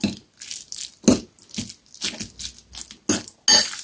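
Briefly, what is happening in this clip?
A metal fork stirring ground pork in a bowl, clinking and scraping against the bowl in irregular strokes.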